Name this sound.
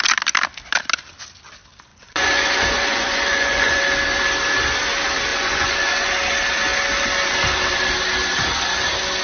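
robot vacuum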